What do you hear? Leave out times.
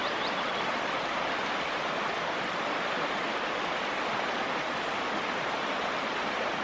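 Steady rush of a small trout stream running shallow over stones.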